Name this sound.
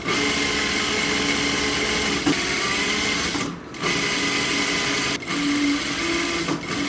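sewing machine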